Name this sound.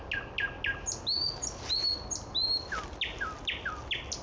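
nightingale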